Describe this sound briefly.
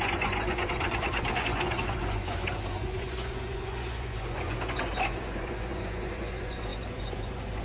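Diesel engine of a loaded dump truck running steadily as the truck moves in close over the dirt track.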